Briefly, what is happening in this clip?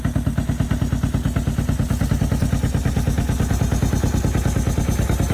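1971 Honda CB450's air-cooled double-overhead-cam parallel-twin engine idling steadily through its twin chrome exhausts.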